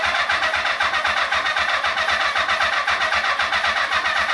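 Honda CB400 Four inline-four engine cranking over on its electric starter with an even, rhythmic chug, not catching on this first start attempt after years laid up.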